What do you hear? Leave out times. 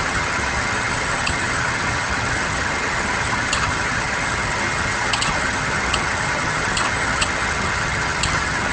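Computer mouse clicking: about ten separate, sharp clicks at irregular intervals, faint over a steady low hiss.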